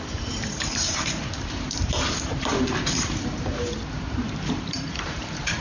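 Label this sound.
spoon and bowl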